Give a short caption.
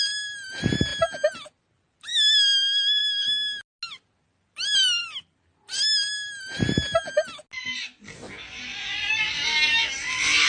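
A kitten meowing: about six high-pitched meows in a row with short gaps between them.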